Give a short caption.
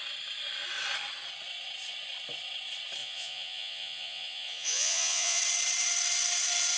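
Small electric motors of a Carson Linde H40D RC forklift. It starts with a few light mechanical clicks and whirs.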